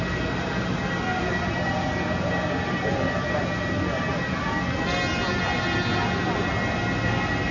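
Steady mechanical roar with a thin, steady high whine above it, from engines running on an airport apron. It cuts in suddenly just after the start and holds at an even level throughout.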